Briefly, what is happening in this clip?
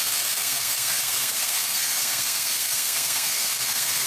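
Wood campfire burning with a steady hiss.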